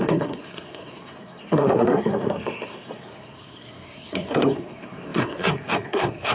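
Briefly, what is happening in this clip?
Cordless impact driver running screws part way into a plastic kayak hatch ring.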